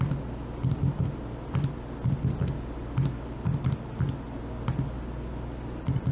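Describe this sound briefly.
Calculator keys being pressed to add up a column of figures.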